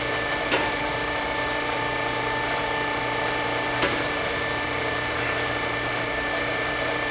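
Swisher Mark V vertical-spindle surface grinder running its automatic sweep cycle: a steady mechanical hum and whine, with three sharp clicks about three seconds apart where the whine's tone shifts.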